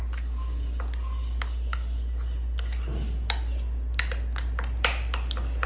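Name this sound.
spoon stirring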